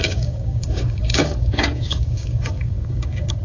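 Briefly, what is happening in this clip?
Scattered small clicks and ticks of a precision screwdriver and tweezers on the tiny screws and metal bracket of an iPhone 8 Plus screen assembly, with a few sharper clicks, over a steady low hum.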